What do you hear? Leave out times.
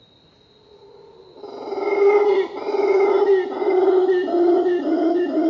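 Howler monkey giving a loud, deep, pulsing howl.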